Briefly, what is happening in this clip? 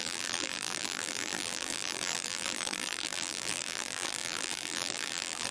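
Waterfall rushing steadily, mostly a high hissing spray with little deep rumble.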